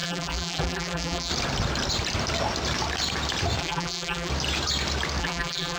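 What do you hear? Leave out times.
Water trickling steadily, with many short high chirps and ticks scattered over it and a low rumble underneath.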